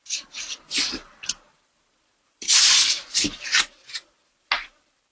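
Short bursts of scratchy rustling and handling noise on a conference-call microphone, about eight of them, cutting off to dead silence in between; the loudest comes a little before the middle.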